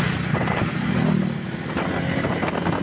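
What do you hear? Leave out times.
Motorcycle engine running while riding along a road, the engine note shifting now and then, with road and wind noise.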